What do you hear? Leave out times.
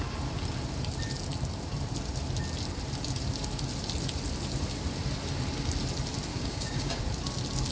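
Heavy rain pouring down in a strong wind during a thunderstorm, a steady hiss.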